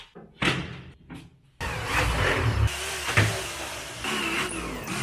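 Cordless Ryobi drill running steadily from under two seconds in, driving a screw up into the skate box's top from below, with a sharp click partway through. A few short knocks and scrapes come before the drill starts.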